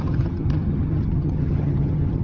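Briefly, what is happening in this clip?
Cabin noise of a Boeing 787-8 airliner on final approach: a steady rumble of engines and airflow.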